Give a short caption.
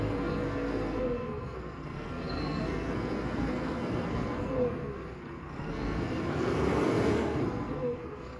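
2017 JCB 3CX backhoe loader's diesel engine running.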